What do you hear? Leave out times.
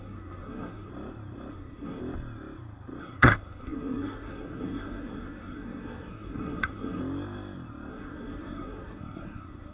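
Dirt bike engine revving up and down over and over as the throttle is worked. A few sharp knocks cut through.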